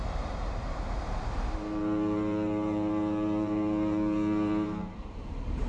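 A ship's horn sounds one long, steady blast of about three seconds, starting a couple of seconds in, over a constant rush of wind and water noise on the ferry deck.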